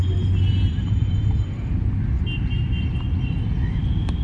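City street ambience: a steady low rumble of traffic, with high thin whistling tones twice, the second lasting about two seconds, and a single sharp click near the end.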